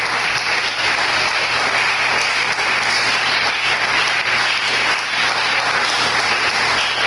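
Congregation applauding steadily, an even patter of many hands clapping.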